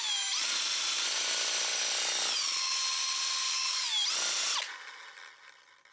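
Makita cordless drill spinning a homemade ABS-pipe spray paint can shaker, with the can's mixing ball rattling inside. The motor whine rises as it spins up, holds steady with a slight drop in pitch about halfway, then winds down and stops near the end.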